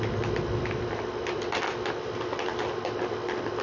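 Plastic treat bag being torn open and crinkled by hand: irregular sharp crackles and clicks, loudest about halfway through, over a faint steady hum.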